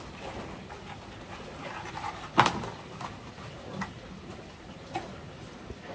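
Open wood-and-bamboo cooking fire crackling with scattered irregular pops, one sharp loud pop about two seconds in.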